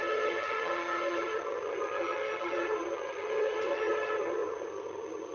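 Steam locomotive whistle blowing one long, sustained blast that drops slightly in pitch about one and a half seconds in, then fades away over the last second or two.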